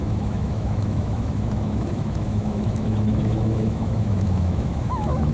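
Steady low motor-like hum with faint water sounds; about five seconds in, a baby monkey gives a short, high, wavering squeak.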